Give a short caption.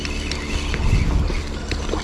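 A steady, low motor-like drone runs throughout.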